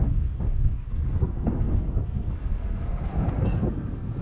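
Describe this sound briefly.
Wind buffeting the microphone of a camera carried on a moving electric unicycle, a rough steady low rumble.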